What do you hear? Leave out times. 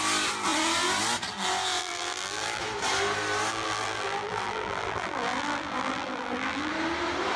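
Ford Mustang drift car's engine revving up and down over and over as it slides sideways, with tyre noise from the spinning rear wheels.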